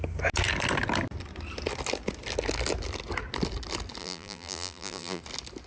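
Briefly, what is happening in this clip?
Nuts being handled, with almonds dropping into a stone mortar with a few clicks.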